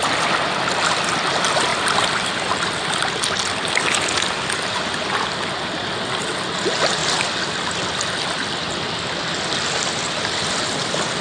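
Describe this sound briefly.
Shallow seawater washing and trickling over a rocky, seaweed-covered shore, with foam fizzing and small waves lapping.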